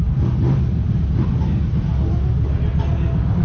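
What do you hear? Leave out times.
Kawasaki Vulcan 1700 Vaquero's V-twin engine running steadily on the road at cruising speed.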